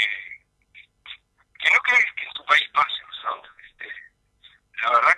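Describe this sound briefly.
Speech only: a voice talking over a telephone line, narrow and band-limited, in short phrases with brief pauses.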